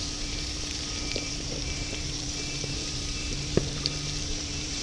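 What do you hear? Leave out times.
Diced onion, carrot and pork belly sizzling steadily in hot oil in a kazan.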